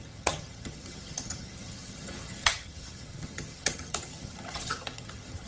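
Irregular clicks and taps of typing on a laptop keyboard, with a few sharper knocks among them.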